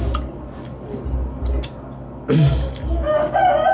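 An animal's long call starts suddenly a little over halfway through and is then held on one steady pitch.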